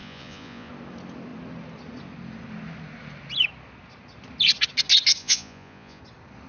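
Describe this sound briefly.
Budgerigars chirping: quick clusters of short, sharp chirps.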